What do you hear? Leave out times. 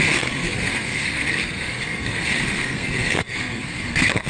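Motorboat running through choppy sea, heard from a camera mounted low on the hull: a steady rush of wind and splashing spray.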